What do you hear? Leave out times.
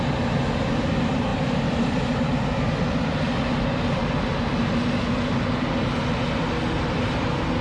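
Forage harvester chopping maize with tractors working alongside: heavy diesel engines and machinery running steadily under load, a loud continuous hum with steady engine tones.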